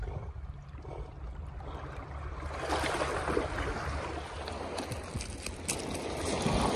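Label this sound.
water trickling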